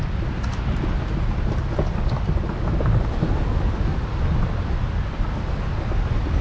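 Wind buffeting the microphone: a steady low rumble that constantly rises and falls.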